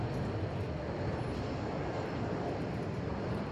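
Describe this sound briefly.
Embraer E195-E2 airliner's Pratt & Whitney PW1900G geared turbofans as it flies past low on landing approach with gear down: a steady, continuous jet rush.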